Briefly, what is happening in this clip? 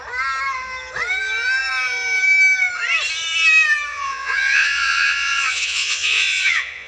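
Domestic cats caterwauling at each other in a face-off: long, wavering yowls that rise and fall in pitch, one after another with only short breaks.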